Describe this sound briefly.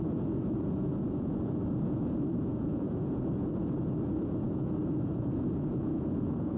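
Steady cabin noise inside a Boeing 737-700 climbing after takeoff: the CFM56-7B jet engines and rushing airflow make an even, unchanging drone, heard from a window seat.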